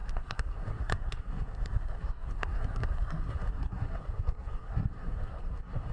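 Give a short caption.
Wind rumbling on the camera microphone while riding a road bike, with the hiss of tyres on wet pavement and scattered sharp clicks.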